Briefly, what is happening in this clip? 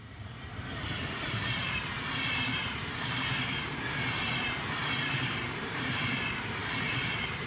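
Double-deck passenger train running through a station without stopping.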